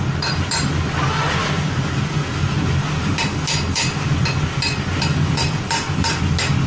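Light metal-on-metal taps, each ringing briefly, over a steady low hum. Three taps come near the start, then a pause, then a steady run of about three taps a second from about three seconds in.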